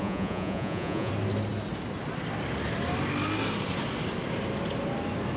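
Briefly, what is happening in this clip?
Busy city street traffic: cars, taxis and buses passing, a continuous rumble of engines and tyres.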